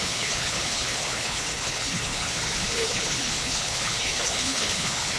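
Sliced sweet potato sizzling in hot oil in a frying pan, a steady hiss of shallow-frying. The slices are browned and nearly cooked.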